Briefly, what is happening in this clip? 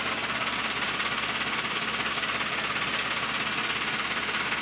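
Swaraj 744 FE tractor's diesel engine idling steadily at low revs, still cold just after being started.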